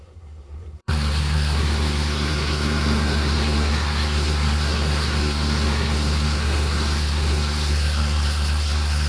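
Engine of a self-propelled rotary road broom (road sweeper) running loud and steady under working load, with a steady hiss over it as the broom sweeps the road surface. It cuts in suddenly about half a second in.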